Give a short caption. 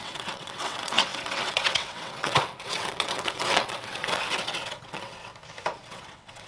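Clear plastic blister packaging crackling and crinkling as it is pried open by hand.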